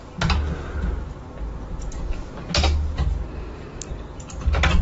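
A handful of scattered computer keyboard keystrokes, including line breaks being typed, spaced out with pauses between them.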